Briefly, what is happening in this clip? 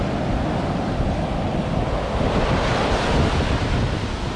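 Ocean surf breaking and washing up a sandy beach, swelling as waves come in, with wind buffeting the microphone as a steady low rumble.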